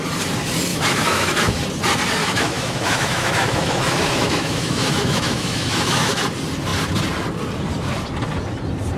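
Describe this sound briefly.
Automatic car wash heard from inside the car: a continuous rushing of water spray and soft-cloth strips sweeping over the windshield and body.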